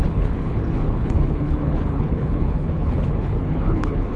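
Steady low rumble of a moving vehicle, road and wind noise, with wind buffeting the microphone.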